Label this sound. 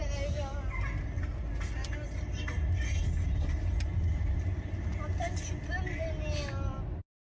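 voices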